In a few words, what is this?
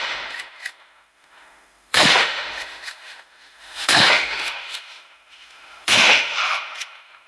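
rifle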